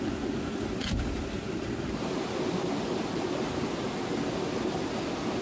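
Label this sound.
knocking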